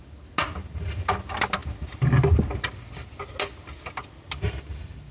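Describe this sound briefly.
Toy horn of a 1:18 die-cast Porsche Panamera model, sounding from its small speaker.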